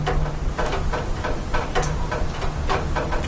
Šlavantai, Lithuania - House porch after the rain
Water dripping around a house porch after the rain. Recorded with ZOOM H5.